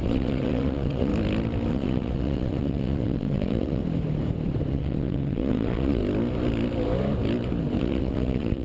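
Dirt bike engine heard from a camera mounted on the bike, its pitch rising and falling as the rider works the throttle at race speed.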